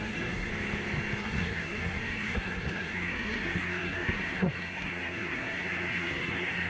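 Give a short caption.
A rigid inflatable dive boat's engine running steadily at speed, a constant drone, with water rushing and splashing against the hull and wind noise over it.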